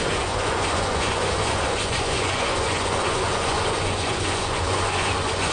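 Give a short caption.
Big Thunder Mountain Railroad mine-train roller coaster cars running along the track, a steady rumble and clatter heard from a seat on the ride.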